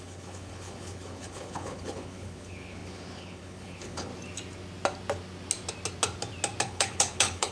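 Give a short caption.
Sand mold being broken open with pliers to free a lead casting.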